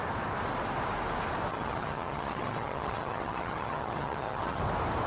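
Steady outdoor background noise with no clear single source, broken by a couple of faint knocks.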